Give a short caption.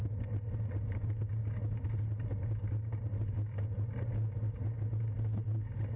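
Steady loud low rumble of road vibration and wind picked up by a handlebar-mounted GoPro Hero 2 as the bicycle rolls along a paved path.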